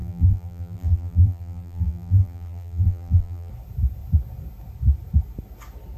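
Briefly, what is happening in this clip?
A person's heartbeat picked up through a stethoscope on the chest.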